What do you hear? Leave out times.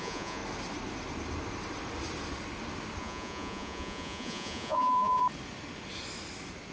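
Steady road-traffic noise.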